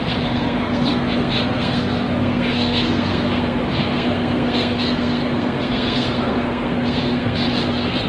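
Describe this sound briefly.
Many birds chirping at once, short high calls overlapping without a break, over a steady low hum.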